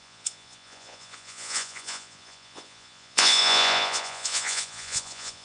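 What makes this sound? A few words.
pistol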